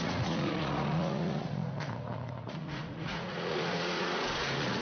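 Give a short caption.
First-generation Subaru Impreza rally car driven hard past at close range, its flat-four engine at high revs with pitch changes and brief dips between gear changes.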